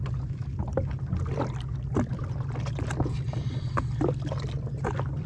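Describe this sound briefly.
Personal watercraft engine idling with a steady low hum, water slapping irregularly against the hull.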